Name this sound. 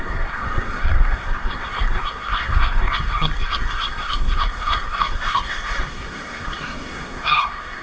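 gull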